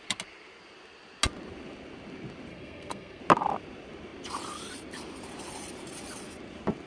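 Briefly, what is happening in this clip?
Metal clicks and knocks as a gas-canister camping stove is handled and a pan is set on it.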